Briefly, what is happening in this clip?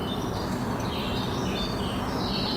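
Small songbirds chirping and singing in many short calls over a steady low background hum.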